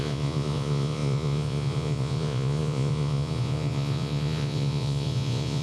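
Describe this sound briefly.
Industrial noise from a homemade noise rack of effects pedals: a loud, steady low drone.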